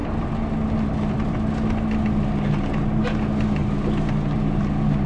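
2005 Isuzu Erga city bus's inline-six diesel engine running at a steady speed, heard from inside the passenger cabin, a low even hum holding one pitch throughout.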